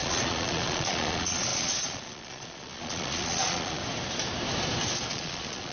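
Steady loud rumble of a wood-fired biomass boiler with its firebox door open. Several brief high scrapes and clanks come from a steel poker worked against the firebox.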